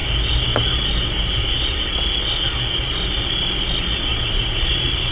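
A steady, high-pitched chorus of insects chirring, over a low rumble, with one sharp click about half a second in.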